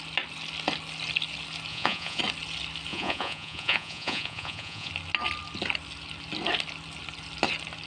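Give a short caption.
Chopped onion, garlic and green chilli sizzling in hot oil in a metal kadhai while a steel ladle stirs them.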